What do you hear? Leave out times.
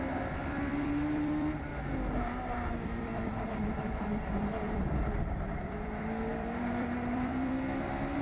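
Onboard sound of a Legends race car's Yamaha motorcycle four-cylinder engine under load, with wind and road rumble.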